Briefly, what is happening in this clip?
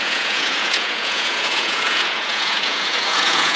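Model 'Chattanooga' steam locomotive running around the track pulling passenger cars: a steady whirring rattle of its small motor, gears and wheels on the rails.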